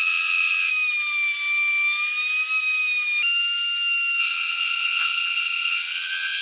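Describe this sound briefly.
Compact trim router, a handheld palm router, switched on and spinning up to a high, steady whine while its bit cuts into a slice of log.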